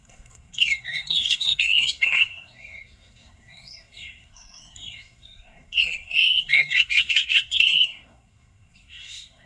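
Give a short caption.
Oriental magpie-robin singing.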